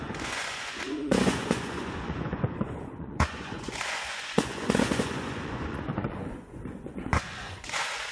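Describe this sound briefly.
Fireworks display: shells and rockets bursting one after another, sharp bangs each trailed by crackling.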